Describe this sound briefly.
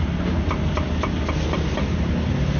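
Cleaver chopping on a wooden chopping block.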